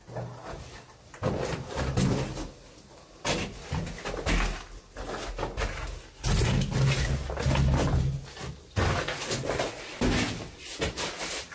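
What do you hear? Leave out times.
Footsteps crunching and scraping over loose rock rubble in a mine tunnel.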